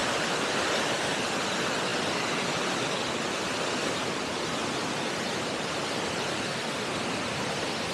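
Turbulent river rushing, a steady even noise of fast white water.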